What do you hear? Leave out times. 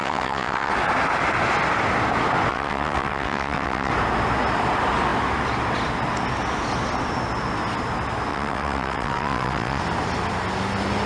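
ELA 10 Eclipse gyrocopter's Rotax 914 four-cylinder engine running at low power, heard from a distance with its pusher propeller, over steady background traffic noise.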